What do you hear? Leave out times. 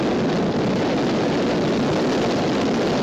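Loud, steady rush of airflow and propeller noise on an RC aeroplane's onboard camera microphone, with the faint whine of its HeadsUpRC Brushless 480 Plus electric motor.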